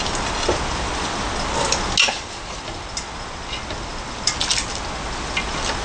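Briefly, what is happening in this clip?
Wooden chopsticks stirring spaghetti in a large stainless steel pot of boiling water, with irregular sharp clicks as they knock the pot.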